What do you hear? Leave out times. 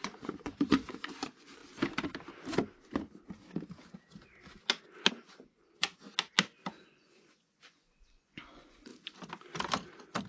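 Irregular clicks and knocks of hard plastic air-intake parts being handled and pushed into place in a Toyota GR Yaris engine bay, with rustling between them.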